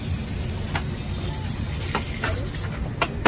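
Tap water running steadily from a sink faucet over someone's hair, with a few small clicks and taps in the second half.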